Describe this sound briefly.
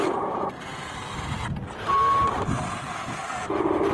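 Radio-controlled scale Volvo A40G dump truck driving over gravel in stops and starts. Short high beeps sound a few times, like a reversing alarm.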